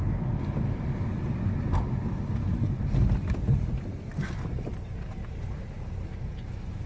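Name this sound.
car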